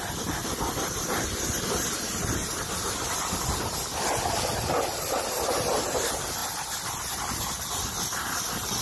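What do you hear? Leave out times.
Water jet of a Karcher K2 electric pressure washer, at about 1000 PSI, hissing steadily as it sprays into a truck's engine bay.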